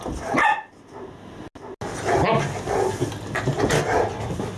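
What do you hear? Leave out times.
Dogs barking while they play: a handful of sharp barks.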